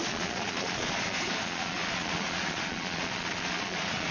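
Electric blower fan of an inflatable bounce house running steadily: rushing air with a faint hum underneath. Two light thumps come in the first second.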